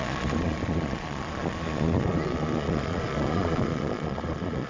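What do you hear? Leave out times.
A vehicle's engine running steadily while driving, with road and wind noise rushing over the microphone.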